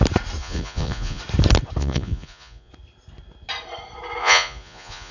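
Clatter and knocks of things being handled and set down on a stone kitchen countertop, with one loud thump about one and a half seconds in. After a short quiet, a brief noisy sound rises and peaks about a second later.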